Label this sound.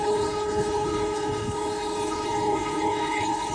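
train horn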